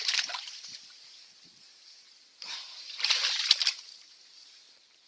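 Shallow muddy water sloshing and splashing as hands dig and pull in it, in two bursts: one right at the start and a longer one about three seconds in.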